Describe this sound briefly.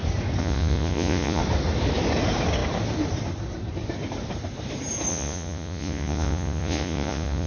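Double-stack container well cars of a freight train rolling past with a steady rumble of steel wheels on rail.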